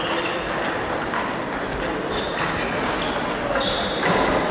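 Table tennis hall ambience: irregular clicks and pings of celluloid-type balls striking tables and bats at several tables, over a constant murmur of background chatter.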